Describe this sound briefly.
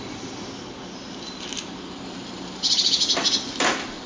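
Small birds chirping from a squirrel video playing through small computer speakers: a couple of short high chirps.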